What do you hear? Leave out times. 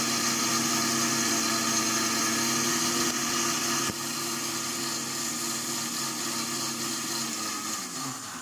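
Kitchen mixer-grinder (mixie) churning milk cream into butter in its steel jar. After a few knocks as the jar is set in place.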